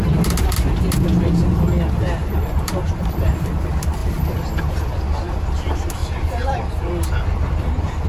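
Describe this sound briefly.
Preserved Bristol LS single-deck bus on the move, heard from inside the saloon: a steady low engine and road rumble with clicks and rattles from the bodywork.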